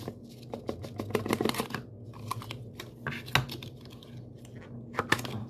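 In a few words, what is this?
plastic wrap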